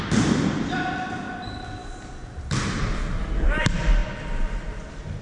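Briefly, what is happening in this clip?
A volleyball being hit and played again and again, a dozen or more sharp smacks and bounces, each echoing in a large gym hall.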